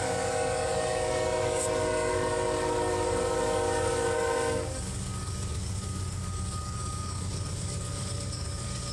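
A CSX ES44AH locomotive's air horn sounds one long chord that cuts off about four and a half seconds in, over the low rumble of the diesel locomotive and the loaded covered hopper cars rolling past. The rumble goes on after the horn stops.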